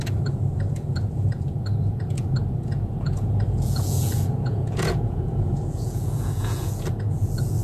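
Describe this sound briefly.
Car cabin road noise: a steady low rumble of engine and tyres while driving.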